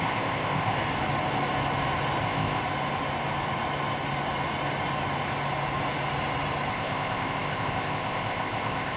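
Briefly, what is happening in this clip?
World Dryer Airstyle model RB wall-mounted hair dryer running: its blower motor gives a steady low hum over a steady rush of air.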